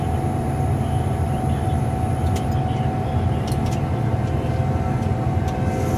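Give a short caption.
John Deere S660 combine running, heard from inside the cab: a steady machine hum with a low rumble and several whining tones.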